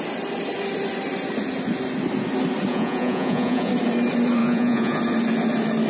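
Double-deck electric commuter train passing at speed: a steady rush of wheels on rail, with a low hum that grows louder over the last couple of seconds.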